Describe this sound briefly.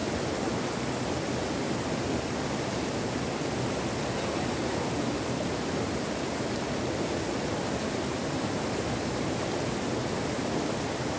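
Small waterfalls of a shallow rocky stream cascading over boulders into a pool, a steady rush of falling water.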